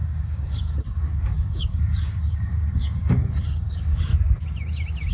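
Wind rumbling on the microphone, with scattered bird chirps and a single knock about three seconds in. Near the end a bird starts a quick, evenly repeated chirping, several notes a second.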